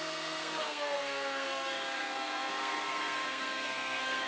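Planer-thicknesser running with a steady whine; about a second in the pitch drops and holds lower as a board feeds through the cutterhead and loads the motor, then rises again near the end as the board clears.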